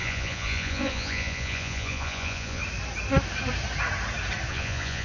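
Forest ambience: a steady high insect drone with scattered short bird chirps and calls, and one short low knock about three seconds in.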